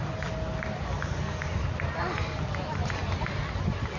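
A person laughing briefly over a steady low outdoor rumble, with light ticks recurring about twice a second.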